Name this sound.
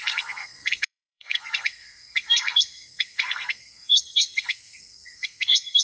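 quail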